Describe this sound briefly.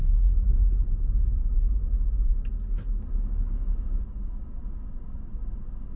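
Car driving on city roads.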